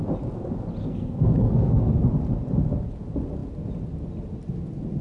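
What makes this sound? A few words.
rumble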